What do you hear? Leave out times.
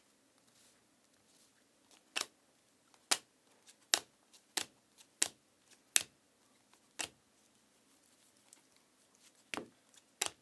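Glossy chromium trading cards being flicked one by one off the front of a stack, each card giving a sharp click.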